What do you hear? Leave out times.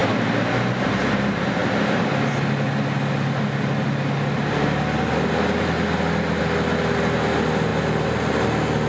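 Four-cylinder Lycoming engine of a CAP 10 aerobatic plane running in flight.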